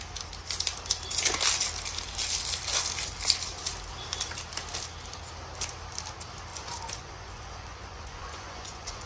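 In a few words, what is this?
plastic wrap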